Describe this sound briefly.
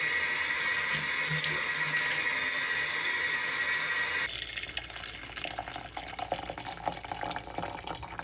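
Two light clicks.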